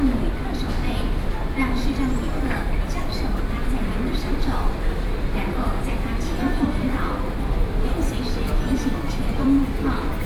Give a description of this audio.
soundwalk in the Zhongxiao Fuxing Station, Sony PCM D50 + Soundman OKM II